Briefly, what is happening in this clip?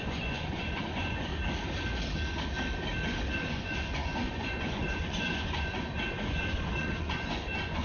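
A freight train of hopper cars rolls past, with a steady low rumble and wheels clattering over the rail joints. A grade-crossing warning bell rings through it as a steady high ringing.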